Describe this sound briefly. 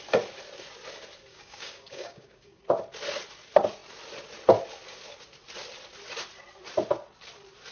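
Plastic packaging bags crinkling and rustling in irregular bursts as they are pulled off and crumpled, with scattered knocks and clicks of hard parts being handled and set down on a table.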